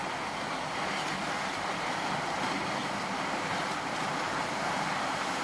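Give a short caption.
Steady splashing and sloshing of water as a herd of African elephants wades through a shallow river channel.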